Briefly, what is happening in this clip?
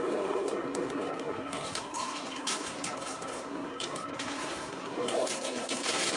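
Coins fed in quick succession into an arcade coin pusher, clinking and clattering as they drop through the machine onto the coin-covered playfield, over a steady din of arcade machines.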